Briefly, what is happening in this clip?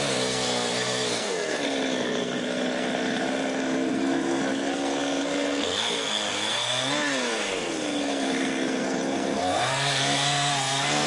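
Two-stroke gasoline chainsaw cutting through a tree trunk, its engine revving up and dropping back again and again as the chain works through the wood.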